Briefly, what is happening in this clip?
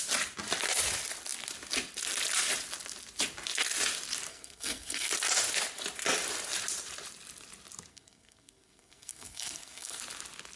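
Clear slime packed with beads and foam balls being squeezed, pressed and stretched by hand, giving off bursts of rapid sticky clicks.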